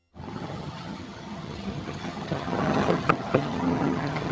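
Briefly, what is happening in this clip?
A car running with a steady low engine hum and scattered clicks and knocks.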